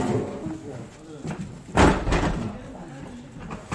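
A single loud impact on the lorry's trailer about halfway through, with a short ringing tail, amid people talking.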